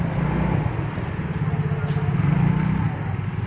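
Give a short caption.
A steady low motor hum, like an engine running without a break, over general outdoor market noise.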